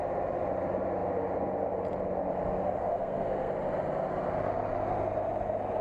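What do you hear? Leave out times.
Engine of a Unimog-style off-road truck running under load as it crawls through mud and up a dirt slope, its pitch shifting several times with the throttle.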